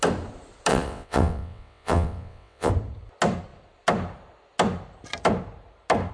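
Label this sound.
wood knocking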